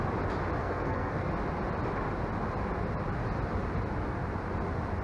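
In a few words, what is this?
airport noise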